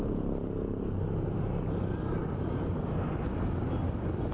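Steady low rumble of wind buffeting the microphone, mixed with the engines of street traffic, including motor tricycles and a truck.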